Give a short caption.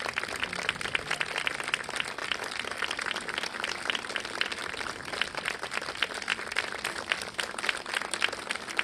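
A small audience applauding steadily, many hands clapping without a break.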